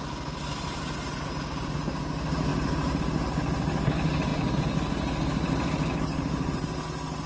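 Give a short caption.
Home-built bandsaw mill running steadily while its blade rips a teak beam lengthwise, a constant machine hum under the hiss of the cut.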